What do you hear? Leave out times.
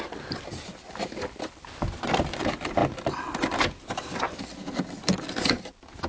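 Plastic interior C-pillar trim panel of a Tesla Model S being pulled off by hand, giving an irregular run of creaks, clicks and rattles as the plastic flexes and its retaining clips let go.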